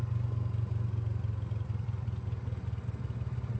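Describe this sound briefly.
Small motorcycle engine running steadily while under way, heard from aboard, as a loud low throb with fast even pulses.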